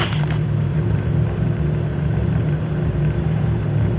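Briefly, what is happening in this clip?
Steady low hum of a small motor.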